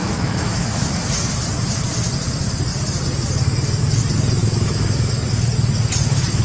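Steady low rumble of a motor vehicle engine running, with a few light clicks near the end.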